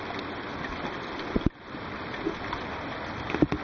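Steady hiss of heavy rain, with a couple of brief knocks and rubbing from a hand wiping the camera lens, about halfway through and near the end.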